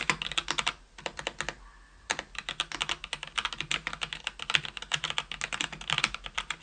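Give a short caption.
Continuous fast typing on a mechanical keyboard fitted with stock NovelKeys x Kailh BOX Heavy Dark Yellow linear switches (70g/80g), in an aluminum KBDfans Tofu 65% case with an aluminum plate and GMK keycaps. The keystrokes come in dense runs broken by several short pauses.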